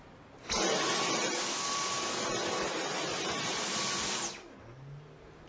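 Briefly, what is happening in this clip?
Dyson Cyclone V10 Animal cordless stick vacuum running over a shaggy carpet: a loud suction hiss with a high motor whine.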